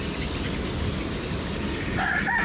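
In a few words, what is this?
rooster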